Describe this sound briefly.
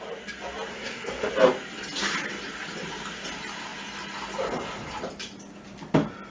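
Kitchen tap running into the sink while glass jars are rinsed, with frequent short clinks and knocks of glass against the sink and other jars.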